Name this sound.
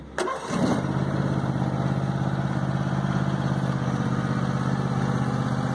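lawn tractor engine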